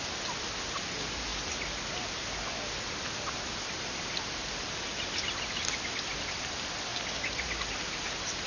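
Quail giving a few soft, short chirps in the second half, over faint steady background hiss.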